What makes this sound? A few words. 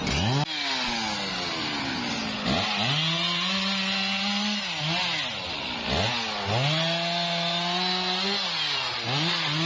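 chainsaw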